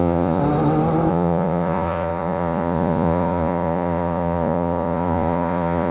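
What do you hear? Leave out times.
Sport motorcycle engine running hard under way, its revs rising and falling as the throttle is worked.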